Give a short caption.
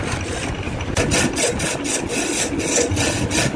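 Wood lathe spinning a large wooden blank while a hand-held turning chisel scrapes and cuts into it, a rasping cut that comes and goes with short breaks.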